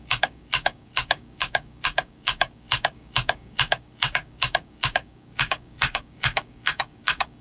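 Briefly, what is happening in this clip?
Mechanical keyboard with Akko V3 Cream Black Pro linear switches, SA-profile ABS keycaps, an FR4 plate and an aluminium case, typed on quickly.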